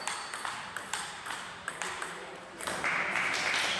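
Table tennis ball clicking off paddles and the table in a quick, uneven rally. About three seconds in, a louder rush of crowd noise takes over.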